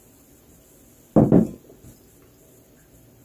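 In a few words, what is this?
mouth sounds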